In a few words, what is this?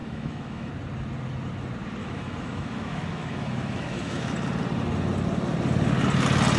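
vehicle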